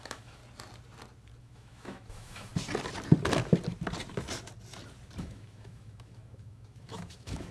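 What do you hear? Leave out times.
Handling noises from flower arranging: scattered knocks and sharp clicks.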